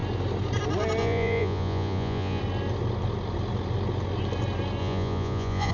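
A mixed flock of goats and sheep bleating as it moves along, with one loud bleat about a second in and fainter calls later, over a steady low rumble.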